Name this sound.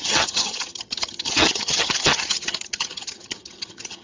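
foil wrapper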